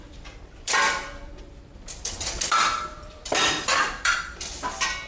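Steel swords clashing in sword-and-shield fighting, blades striking blades and shields with sharp, ringing clangs. There is one strike at the very start and another just over a second later, then a rapid flurry of strikes from about halfway through.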